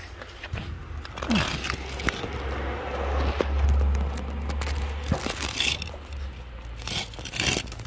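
Handling noise on a phone's microphone: scraping and rubbing with a few sharp knocks, over a low rumble that swells around the middle.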